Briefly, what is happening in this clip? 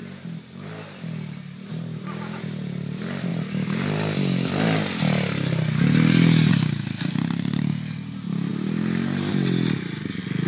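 Mini dirt bike engine running with its pitch rising and falling as the rider works the throttle.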